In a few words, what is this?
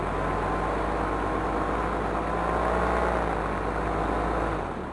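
engine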